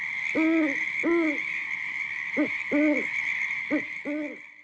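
Owl hooting in pairs of short rising-and-falling hoots, three pairs a little over a second apart, over a steady high hiss that fades out near the end.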